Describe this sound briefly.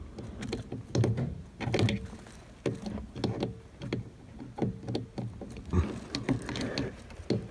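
Handling noise of a charger cable and plug being fiddled with at a wall outlet: scattered light clicks, taps and rustles.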